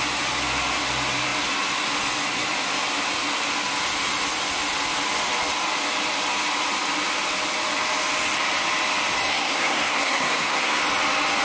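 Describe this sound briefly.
Band sawmill blade cutting lengthwise through a teak log: a steady, continuous machine noise.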